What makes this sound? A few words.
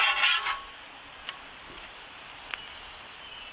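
spatula scraping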